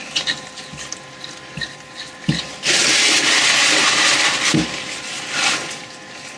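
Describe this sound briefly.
Workbench handling noises.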